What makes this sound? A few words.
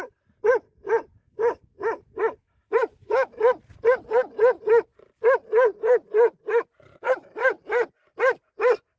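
dog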